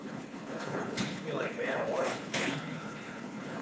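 Two light, sharp knocks, about a second in and again past halfway, with faint indistinct voices in between.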